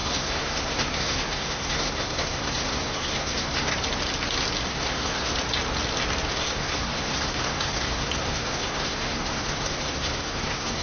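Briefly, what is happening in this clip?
Heavy rain falling steadily: an even, hissing patter of countless drops, mostly high-pitched, with no change throughout.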